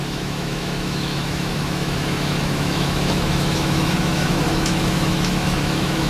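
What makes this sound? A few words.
engine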